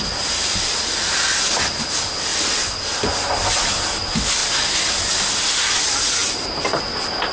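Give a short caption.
Hands rubbing and smoothing a vinyl wall sticker onto wallpaper, peeling its backing paper: a rustling, hissy swish that comes and goes in strokes, with a few small clicks.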